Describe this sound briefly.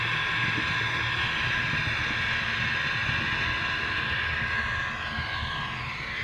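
H0-scale model trains running on the layout: a Piko BR130 sound decoder plays its recorded Ludmilla diesel engine sound through a small speaker over the steady whine of the motors and the rolling of wheels on the rails.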